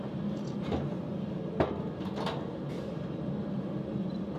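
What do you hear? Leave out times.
A Dm7 'Lättähattu' diesel railbus running slowly along the track, heard from inside the cab as a steady engine and running-gear rumble. There are a few sharp knocks from the running gear.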